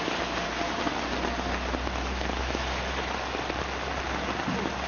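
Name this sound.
rain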